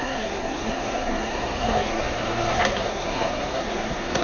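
Steady machine hum with a few even tones, like a running fan, with a couple of faint clicks about midway and near the end.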